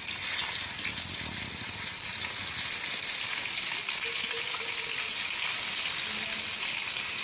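Pieces of snakehead fish sizzling in hot oil in a pan over a wood fire: a steady frying hiss with scattered crackles.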